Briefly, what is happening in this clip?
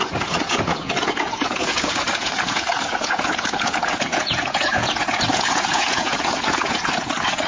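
Several pigs eating wet slop from a trough and a tire feeder.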